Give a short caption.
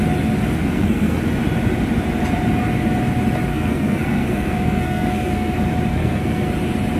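Steady low rumble of work-site machinery.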